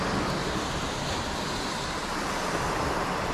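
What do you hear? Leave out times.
Steady wash of sea surf with wind buffeting the microphone, a fluctuating low rumble under an even hiss.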